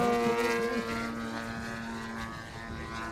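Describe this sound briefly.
Large radio-controlled aerobatic plane's petrol engine with MTW tuned pipes, running in flight.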